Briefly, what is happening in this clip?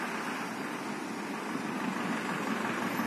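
Steady motor-vehicle noise on a city street.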